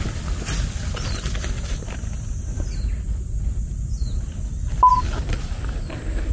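Woodland ambience on a forest trail: rustling steps in the undergrowth at first, a few faint short falling bird chirps, and a steady high hiss in the background. About five seconds in there is one sharp click with a brief clear tone, the loudest sound.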